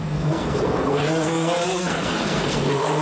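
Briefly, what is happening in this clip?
Ford Fiesta R5 rally car's turbocharged 1.6-litre four-cylinder engine driven flat out, its pitch climbing and breaking over and over through rapid gear changes on several passes, with tyres squealing through the tight bends.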